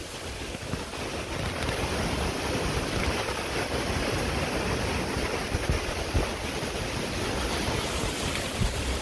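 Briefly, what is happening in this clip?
Wind buffeting the microphone: a steady rushing hiss with uneven low rumbles from the gusts.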